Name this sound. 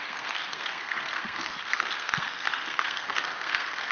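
audience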